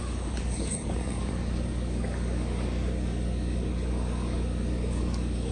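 A steady low background hum, with a quick run of light clicks near the end.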